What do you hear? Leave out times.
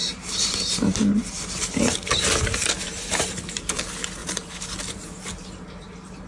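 Paper banknotes being counted and sorted by hand.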